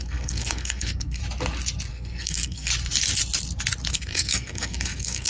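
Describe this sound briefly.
Paper crinkling, rustling and tearing as stapled paper packets are handled and torn open, a stream of short sharp crackles.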